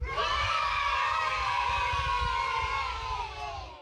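A group of children cheering together in one long 'yay' that starts about a quarter second in, slowly sinks in pitch and fades out at the end.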